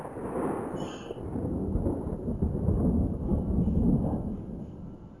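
Thunder rumbling after a close crack: a long low roll that swells through the middle and fades away near the end.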